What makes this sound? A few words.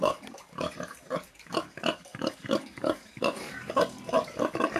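pig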